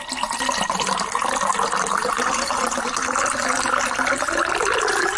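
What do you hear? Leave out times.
Water pouring in a steady stream into a glass bowl, splashing.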